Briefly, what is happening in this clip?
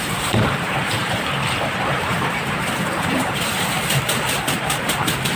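Metal spoon stirring a creamy salad in a stainless-steel bowl.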